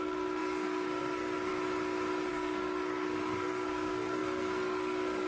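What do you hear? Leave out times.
Motorboat engine running steadily at speed under the load of a towed tube, with the rush of wind and churning wake.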